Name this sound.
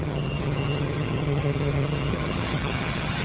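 tractor engine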